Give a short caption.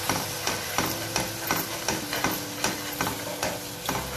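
A steel ladle stirs and scrapes an onion-tomato masala frying in an aluminium kadai, with frequent clinks of metal on metal over a low sizzle.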